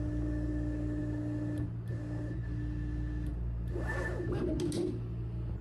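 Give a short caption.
3D printer's stepper motors whining steadily as the three ball-screw Z drives move the bed up to home against the nozzle probe.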